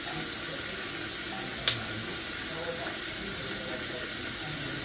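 Kitchen tap water running steadily into a stainless steel sink while raw chicken is rinsed under it, with a single sharp click about two seconds in.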